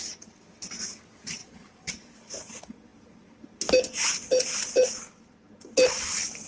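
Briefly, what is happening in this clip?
PIN being keyed in on an NCR cash machine's keypad.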